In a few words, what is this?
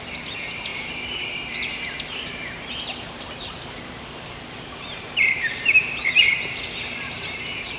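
songbird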